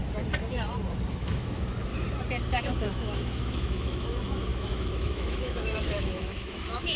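Outdoor market ambience: scattered voices of nearby people, with no clear words, over a steady low rumble.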